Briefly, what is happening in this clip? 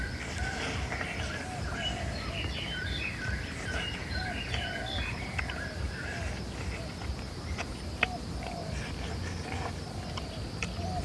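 Birds and insects calling: a steady high insect drone under repeated short bird calls.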